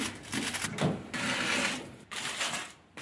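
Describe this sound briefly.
Aluminium foil crinkling and crackling as it is folded and pressed over a roasting tray.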